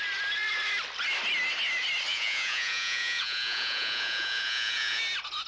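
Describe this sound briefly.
A herd of domestic pigs squealing, high-pitched and wavering.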